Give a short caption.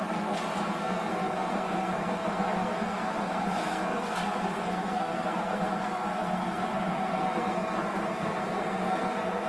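Steady mechanical hum with several fixed tones, unchanging throughout.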